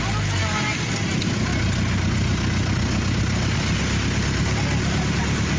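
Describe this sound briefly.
A vehicle's engine running as it drives, heard from inside the vehicle.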